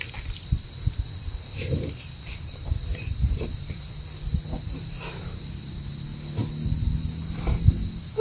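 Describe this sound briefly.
Steady high-pitched insect chirring.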